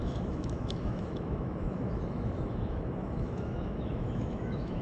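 Wind buffeting an action camera's microphone, a steady low rumble. A few light clicks of climbing gear come in the first second and a half.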